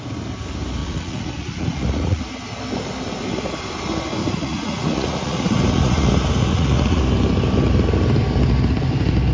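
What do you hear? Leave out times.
Blizzard wind buffeting the microphone.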